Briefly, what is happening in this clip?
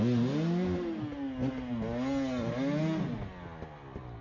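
Dirt bike engine revving up and down again and again as the throttle is worked.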